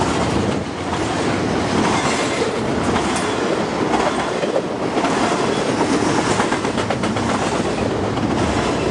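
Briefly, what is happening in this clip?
Double-stack intermodal freight cars rolling past close by: a steady loud rumble of wheels on rail with a recurring clickety-clack as wheel sets pass over the track.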